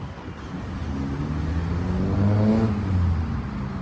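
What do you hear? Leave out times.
Volkswagen T-Cross compact SUV pulling away.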